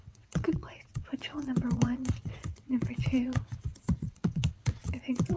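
A woman talking quietly, with clicks of laptop keys being typed on.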